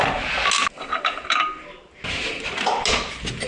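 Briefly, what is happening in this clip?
Socket ratchet wrench clicking in repeated bursts of rapid ratcheting strokes, with pauses between them, while engine-mount bolts are undone.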